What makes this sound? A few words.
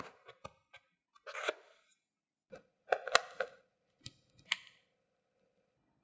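pastry shell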